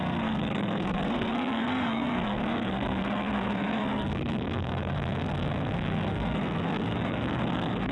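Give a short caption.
Dirt modified race car V8 engine at racing speed, very loud throughout, its pitch rising and falling again and again as the throttle opens and lifts.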